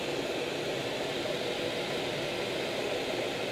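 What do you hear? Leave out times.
Steady rushing jet and airflow noise inside the cockpit of an F/A-18F Super Hornet in flight.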